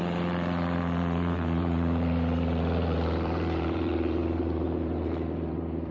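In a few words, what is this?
airplane engine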